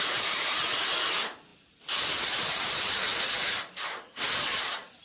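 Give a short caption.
Small right-angle air grinder with a disc grinding down the tops of plug welds on a steel quarter panel.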